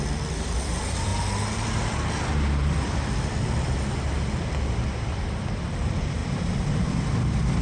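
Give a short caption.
City road traffic.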